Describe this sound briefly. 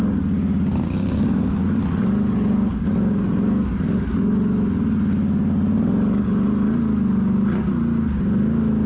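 Can-Am Renegade XMR ATV's V-twin engine running under throttle while riding, its pitch rising and falling with the throttle.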